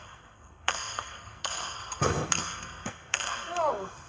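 Basketball bouncing on an outdoor asphalt court, about five bounces, each with a sharp ringing ping, and a heavier thud a little past two seconds in. A short voice sound comes in near the end.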